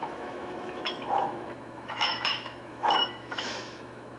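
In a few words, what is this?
weights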